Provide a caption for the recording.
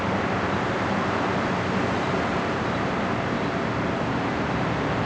Saws buzzing in busy neighborhood wood shop
The sound of saws cutting wood in a residential neighborhood woodshop. Also, birds chirping, traffic passes, and an occasional prop plane can be heard faintly overhead.
ambience, ambient, birds, circular-saw, construction, cut, cutting, electric-saw, field-recording, hardware, lumber, neighborhood, saw, skil-saw, traffic, wood, woodshop, woodworking